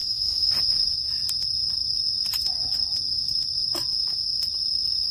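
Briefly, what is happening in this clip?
A steady, high-pitched insect chorus trilling without a break through the night. Scattered sharp clicks and knocks sound over it.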